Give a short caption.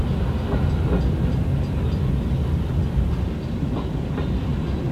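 Freight train cars rolling steadily past a grade crossing: a continuous low rumble of steel wheels on rail with a few sharp clanks scattered through it. Heard from inside a car.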